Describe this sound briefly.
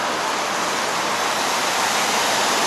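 Road traffic at a wide multi-lane intersection: a steady rush of passing cars.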